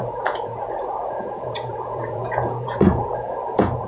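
Homemade glue slime being kneaded and squeezed in the hands, with small wet clicks, then two sharp smacks less than a second apart near the end as the slime is put down on the table and pressed.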